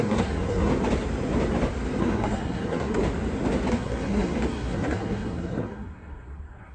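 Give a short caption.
JR East E657 series limited-express electric train approaching and passing close by.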